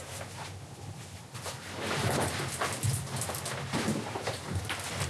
Rustling Fabric 2
textile, movement, rustle, rustling, clothing, moving, shirt, cloth